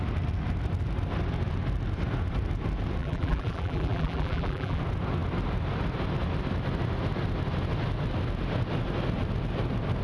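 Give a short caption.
Ryko SoftGloss XS 2 car wash blower dryers running, a steady loud roar with a low hum, heard from inside the vehicle's cabin.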